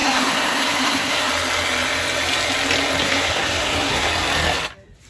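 Cordless handheld garden saw running steadily with a motor hum as it is pushed into a bluefin tuna to cut it; it stops abruptly about four and a half seconds in.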